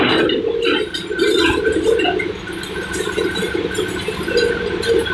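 Brick and concrete rubble crashing down, dying away within the first half second, then a Caterpillar 320B hydraulic excavator's diesel engine and hydraulics running steadily, with scattered small knocks of debris.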